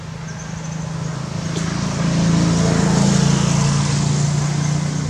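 A motor vehicle passing by. Its engine hum swells to a peak about three seconds in and then fades, with a single click near the two-second mark.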